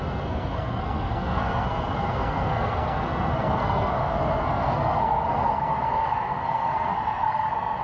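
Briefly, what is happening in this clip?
Sotetsu 20000 series electric train accelerating in a tunnel, heard from the driver's cab: the traction motors whine in several tones that climb steadily in pitch, while the rolling noise of the wheels on the track grows louder throughout.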